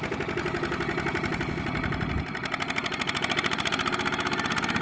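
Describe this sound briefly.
Two-wheel walking tractor's single-cylinder diesel engine running under load, hauling a loaded trailer, with a fast, steady beat of firing strokes. Its sound shifts a few times along the way.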